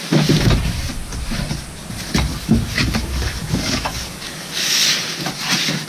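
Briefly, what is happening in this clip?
A cardboard box being handled.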